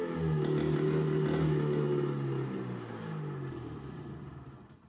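1978 Polaris Cobra 440 snowmobile's two-stroke engine running on premix, freshly brought back to life. It revs up about half a second in, holds for a couple of seconds, then winds down and dies away near the end.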